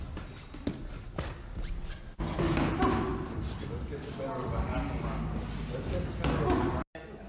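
Punches landing on boxing focus mitts: a series of sharp slaps at irregular intervals, the loudest about three seconds in and two quick ones close together near the end, with low voices in between.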